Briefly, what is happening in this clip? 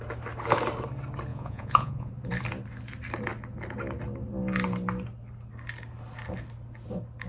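A cardboard medicine box and its packaging handled and opened by hand: a run of small crinkles, scrapes and clicks.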